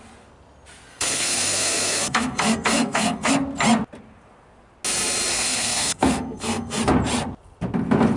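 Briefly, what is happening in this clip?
Cordless drill driving screws into a wooden board.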